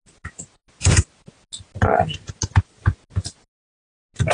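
Computer keyboard keystrokes in a few short, irregular clusters, as text is typed and deleted, with silence between them.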